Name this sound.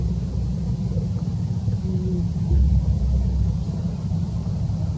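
rumble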